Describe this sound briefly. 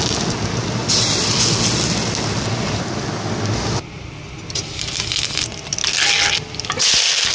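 Spiced onion masala frying in hot oil in a kadai, sizzling and hissing.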